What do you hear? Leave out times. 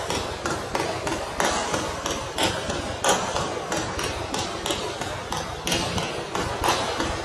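Rapid punches landing on a large round padded punch target.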